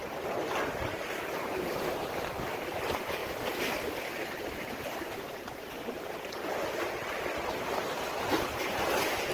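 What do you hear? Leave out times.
Small waves washing and breaking against the boulders of a rock jetty, surging and easing. Wind buffets the microphone.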